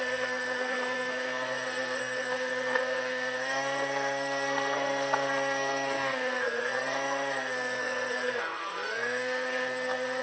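Multiplex Shark RC airplane's motor and propeller running at a steady low throttle, heard close up from the plane's own onboard camera. It dips in pitch twice, then spins down to a stop near the end.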